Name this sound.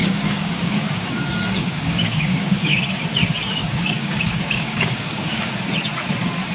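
duckling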